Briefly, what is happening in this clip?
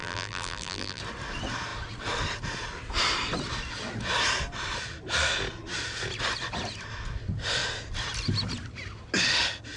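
An angler's heavy breathing close to the microphone.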